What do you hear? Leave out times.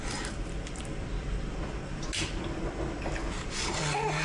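Chef's knife slicing through a raw salmon fillet on a wooden cutting board.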